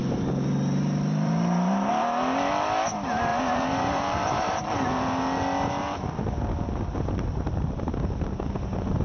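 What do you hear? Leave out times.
Supercharged 2000 Honda Valkyrie's flat-six engine heard from the rider's seat.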